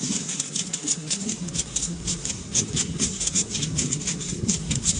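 Quick, irregular light ticking and rustling, several times a second, of clothing and hand moving close to the microphone as a short ice-fishing rod is jigged over the hole. A faint steady low hum runs underneath.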